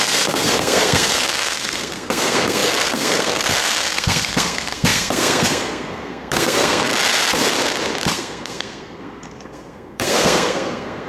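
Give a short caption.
Aerial fireworks going off.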